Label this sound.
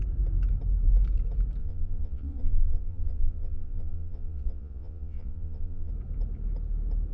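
turn signal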